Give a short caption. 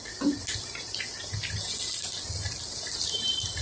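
Black-eyed pea vadas deep-frying in hot oil: steady sizzling full of small crackles and pops.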